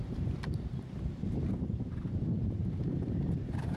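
Wind buffeting the microphone: a loud, uneven low rumble, with a few faint sharp clicks.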